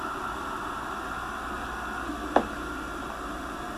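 Steady background hiss and low hum of a home voice recording, with one short click about two and a half seconds in.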